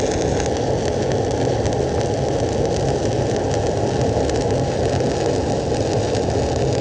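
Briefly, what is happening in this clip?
Stick (shielded metal arc) welding arc burning steadily as the cap pass is run, the electrode dragged along the toe of the previous bead.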